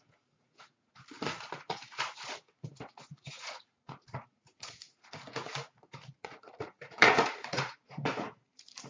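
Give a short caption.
A sealed hockey card box being unwrapped and opened by hand, and its foil packs pulled out and handled: a string of irregular crinkling, tearing and rustling bursts.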